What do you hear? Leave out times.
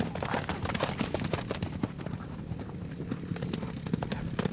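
Hooves of several horses clip-clopping at a walk or trot.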